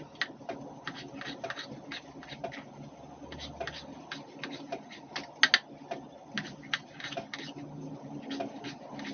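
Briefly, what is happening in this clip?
Kitchen knife tapping on a plastic cutting board as peeled tomatoes are diced: quick, irregular light chops.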